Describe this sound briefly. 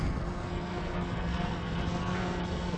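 Four-cylinder dirt-track race car's engine running hard, heard from inside the cockpit.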